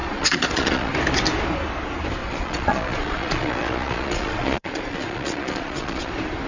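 Plastic toilet-cistern flush-valve and push-button parts clicking and rattling as they are handled and fitted together, with a cluster of sharp clicks about half a second in, over a steady background hiss.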